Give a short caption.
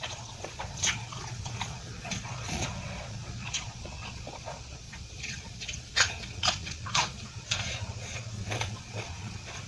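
Close-miked eating of Maggi masala instant noodles: irregular chewing and biting sounds with short sharp mouth clicks scattered throughout.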